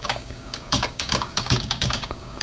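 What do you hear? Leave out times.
Typing on a computer keyboard.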